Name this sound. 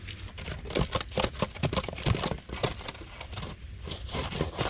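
crackling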